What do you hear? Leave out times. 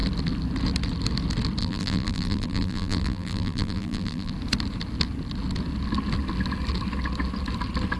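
Mountain bike tyres rolling over a wet gravel fire road, with a steady crunching rattle of stones and wind rumble on the camera microphone.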